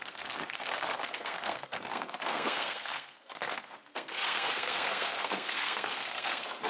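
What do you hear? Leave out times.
Wrapped Chupa Chups lollipops being tipped out of their bag onto a heap of candy: a dense, continuous clatter and crinkle of plastic wrappers.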